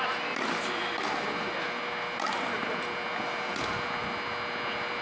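Tennis balls popping off racket strings and bouncing on a hard court during a rally: four sharp, separate pops in the first four seconds, then only a faint steady hum.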